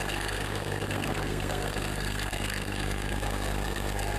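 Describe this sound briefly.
N scale model train running along the layout: a steady whirring hum of its small electric motor and wheels, with a few single clicks along the way.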